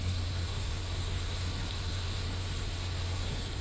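Hyundai Grand i10 sedan's 1.2-litre engine idling with a steady low hum, and a faint click about halfway through.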